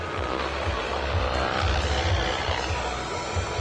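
Turbine-powered RC scale model of an AgustaWestland AW139 helicopter in flight: a turbine whine that rises and then falls in pitch around the middle, over an uneven low rumble.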